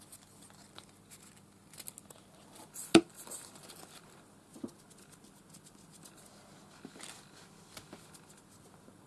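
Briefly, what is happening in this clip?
Glue stick being worked over thin paper bird cutouts, with paper rustling and crinkling as the pieces are handled.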